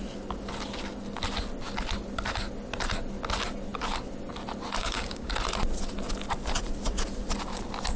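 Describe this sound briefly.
A white plastic round ice-ball mold being handled: a run of light plastic clicks and knocks, with stretches of scraping as oil is dropped into its half-sphere cavities and brushed around with a silicone brush.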